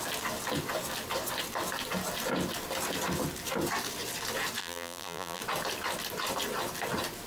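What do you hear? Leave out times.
A plastic knife stirring a wet bentonite clay and apple cider vinegar paste in a glass bowl: wet stirring with irregular clicks and taps of the knife against the glass.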